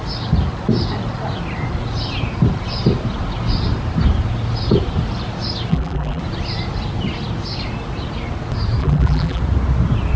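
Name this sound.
bird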